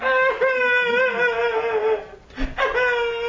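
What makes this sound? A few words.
crying voice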